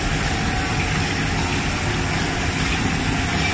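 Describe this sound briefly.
Rotary cup filling machine and its cup elevator running: a steady mechanical clatter and rattle.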